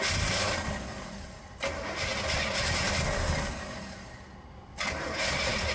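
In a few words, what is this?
car engine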